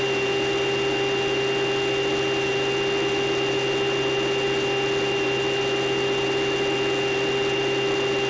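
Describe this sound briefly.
Motor and propeller of a model airplane running at one steady speed in cruising flight, picked up very close by a camera on board: a loud, unchanging drone with several higher overtones.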